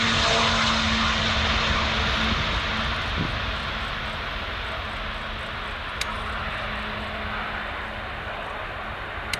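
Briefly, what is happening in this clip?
Antonov An-225 Mriya's six turbofan engines at take-off power as the aircraft runs down the runway and climbs away. A loud jet roar.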